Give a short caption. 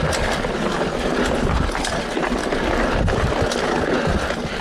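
Mountain bike ridden over rocky, gravelly trail: the tyres crunch on loose stones and the bike rattles, with frequent sharp knocks.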